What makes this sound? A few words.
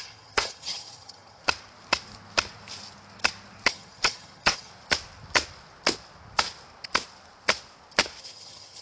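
batoning knife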